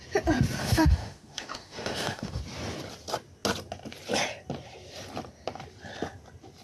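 Scattered clicks, taps and rustles of small plastic and paper items being handled and moved about, as in a search for a dropped lid.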